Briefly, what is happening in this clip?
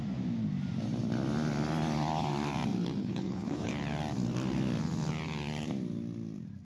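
Racing engines running hard and revving on a dirt circuit, rising and falling in pitch as they pass.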